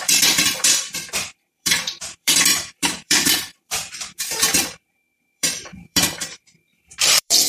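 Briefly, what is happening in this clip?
Popcorn kernels popping in a covered pot, in quick bunches of sharp pops with short gaps between them.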